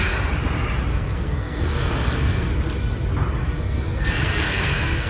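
A woman breathing hard through a set of barbell back squats: three audible rushes of breath, about a second and a half apart, over a steady low hum.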